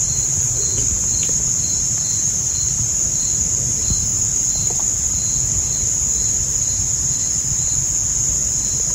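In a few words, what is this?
insects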